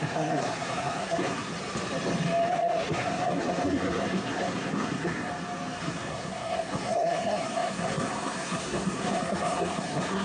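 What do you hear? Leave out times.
Steam train pulling away: the locomotive's exhaust and hissing steam over the clatter of the coach wheels on the rails.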